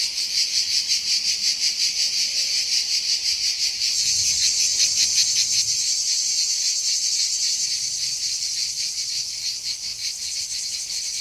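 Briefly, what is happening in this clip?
A dense, steady insect chorus.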